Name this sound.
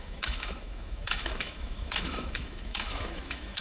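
ski pole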